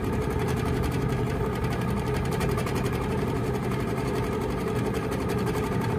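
Handi Quilter Capri stationary longarm quilting machine stitching steadily in manual mode, its needle running at a constant speed with a rapid, even rhythm of strokes. The running sound is really nice and quiet.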